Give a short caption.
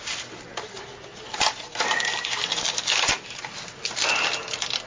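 Trading-card mini box being opened by hand: crinkling and tearing of the wrapper, with a few sharp clicks and taps of cardboard.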